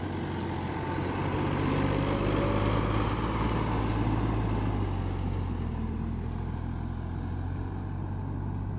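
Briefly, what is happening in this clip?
Sonalika tractor's diesel engine running under load as it drags a disc harrow through flooded paddy mud.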